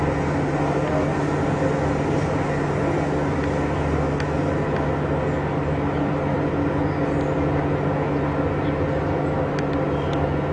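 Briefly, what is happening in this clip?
A steady mechanical drone with an unchanging low hum, like an engine or machine running at constant speed.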